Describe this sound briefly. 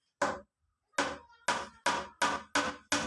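Hammer blows on a plywood panel: two strikes, a short pause.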